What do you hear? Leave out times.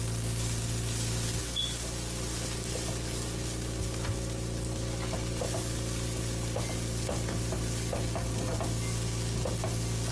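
Broccoli and minced garlic sizzling as they are stir-fried in a skillet, with a cooking utensil scraping and clicking against the pan as it stirs.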